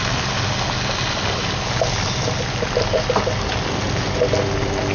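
Steady hiss of chilli ingredients sizzling in a pot over a gas burner, with a few light taps about two to three and a half seconds in and again near the end as canned kidney beans are tipped in.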